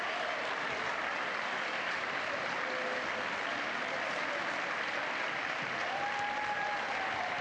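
Crowd applauding steadily in a gymnasium.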